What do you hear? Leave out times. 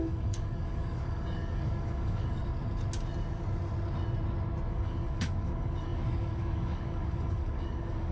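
EMD F7 locomotive's air horn sounding over the steady rumble of its 567 prime mover, heard from inside the cab.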